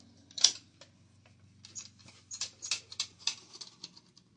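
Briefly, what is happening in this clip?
A carved wooden chess case being handled on a table: a run of light clicks and taps.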